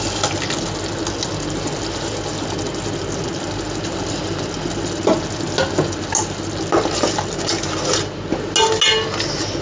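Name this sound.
spoon stirring pot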